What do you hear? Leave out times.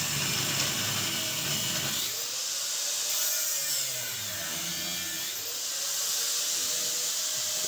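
An angle grinder cutting the steel of a concrete mixer pan, which is having its worn-through side plates cut out for replacement. It runs loud and continuous.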